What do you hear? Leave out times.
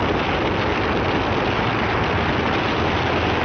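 Wind buffeting the camera microphone on a moving motorcycle, over the low, steady drone of its engine.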